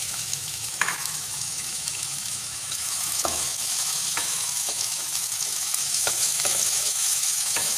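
Chopped onions sizzling in hot oil in a metal karahi, while a wooden spoon stirs them, with scattered light scrapes and knocks against the pan.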